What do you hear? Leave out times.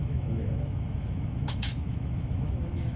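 Steady low rumble inside a stopped E657-series limited express train carriage.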